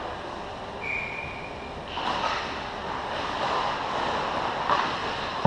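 Ice hockey rink ambience during play: a steady wash of distant skating, stick noise and voices echoing in the arena. A short thin whistle-like tone sounds about half a second in, and a loud thud comes near the end.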